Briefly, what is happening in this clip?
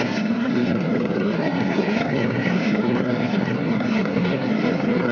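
Loud, steady drone of a running machine, with a strong low hum and occasional light knocks over it.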